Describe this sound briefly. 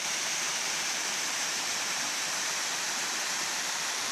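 Waterfall spilling into a rock pool: a steady, even rush of falling and splashing water.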